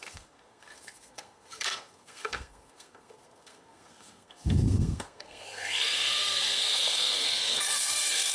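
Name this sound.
mitre saw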